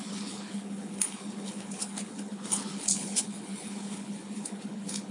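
Scattered light clicks and rubbing as a Victorinox Picknicker folding knife is handled in nitrile gloves and wiped with a cotton pad, over a faint steady hum. The sharpest clicks come about a second in and around three seconds in.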